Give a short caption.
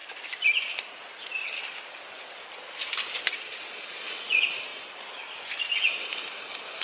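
Wood cooking fire crackling under an iron wok.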